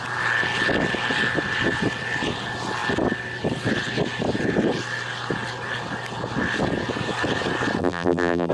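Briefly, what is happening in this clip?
Case IH 2388 combine harvesting soybeans: its diesel engine and threshing machinery run continuously with a steady high whine over a broad mechanical noise.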